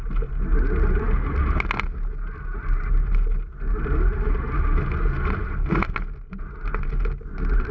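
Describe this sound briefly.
Remote-control toy jeep's electric motor and gearbox whining, close up on the moving vehicle, the pitch rising and falling as its speed changes. Several sharp knocks and rattles come as it bumps into things along the way.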